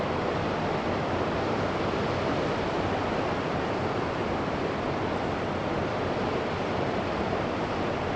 Lizard Point, UK
Southern Most point in England in a fog bank. Ship to shore acoustic signals